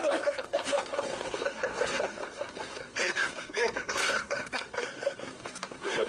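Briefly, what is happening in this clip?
Men laughing and snickering in short, broken bursts.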